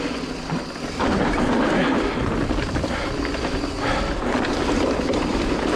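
Wind rushing over the microphone and an e-mountain bike's knobbly tyres rolling over a dirt trail on a fast descent, with a louder rush about a second in.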